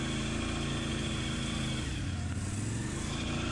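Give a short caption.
ATV engine running under way, its pitch rising and falling with the throttle.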